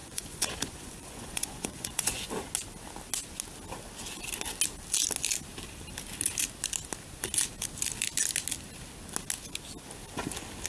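Wood fire crackling and popping: irregular sharp snaps, thickest in a busy stretch about halfway through.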